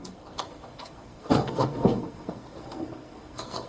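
Colored pencils clicking and rattling against each other as one is picked out and handed over: a few light taps, with a brief cluster of clatter about one and a half seconds in and a couple more clicks near the end.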